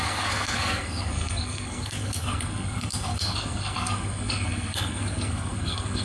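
Cat chewing dry kibble: an irregular run of small crunching clicks over a low steady hum.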